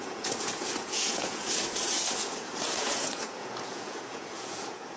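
Rustling and scuffing handling noise with a few sharp clicks, in bursts over the first three seconds or so, then a short hiss near the end.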